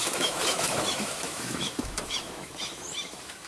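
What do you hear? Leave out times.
Giant otters splashing in shallow water and scrambling on a sandy bank.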